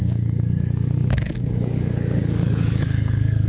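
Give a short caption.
A loud, steady low hum.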